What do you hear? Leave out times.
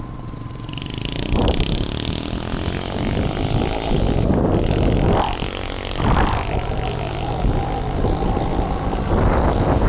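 Yamaha Byson motorcycle engine running steadily while riding.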